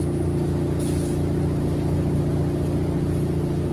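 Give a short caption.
A steady low mechanical hum, like a running motor.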